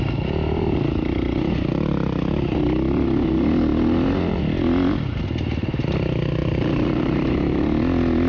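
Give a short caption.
Dirt bike engine revving up and down over and over as it is ridden over rough off-road ground.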